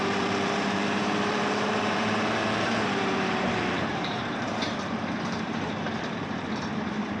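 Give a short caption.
Dennis Dart bus heard from inside the saloon: a steady engine and drivetrain drone, with brief air hisses that sound like the air brakes.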